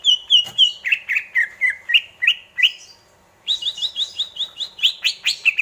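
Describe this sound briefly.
Male green leafbird (cucak ijo) singing: phrases of rapid, repeated notes, each phrase stepping down in pitch, with short pauses between them.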